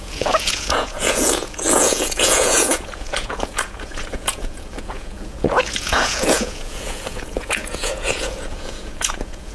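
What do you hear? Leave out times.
Eating sounds from spicy instant noodles: several long slurps of noodles with chewing and wet mouth clicks in between.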